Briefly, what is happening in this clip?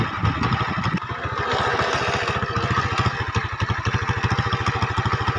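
Tractor engine sound.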